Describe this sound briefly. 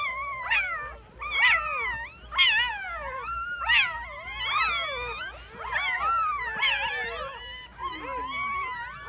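A litter of newborn puppies crying.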